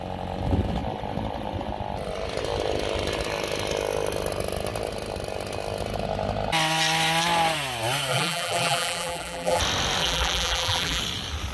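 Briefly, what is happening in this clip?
Chainsaw cutting into a squared timber, its pitch repeatedly dropping and climbing again as the saw works through the wood.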